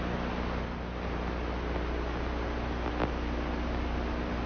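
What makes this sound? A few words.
ambient noise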